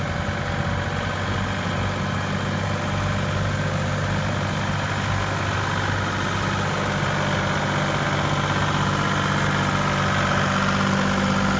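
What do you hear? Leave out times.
John Deere 5310 loader tractor's diesel engine running while it works a manure pile.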